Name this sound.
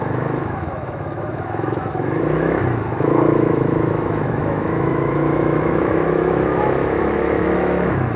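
motorcycle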